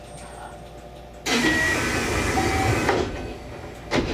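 Compressed air hissing from the stopped 225 series electric train for about a second and a half, then a second, short hiss about a second later, over the steady hum of the cab's equipment.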